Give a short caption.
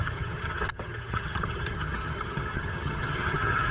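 Motor scooter ridden on a rain-wet road: wind rumbling on the action camera's microphone over the engine and tyre noise, with many scattered clicks.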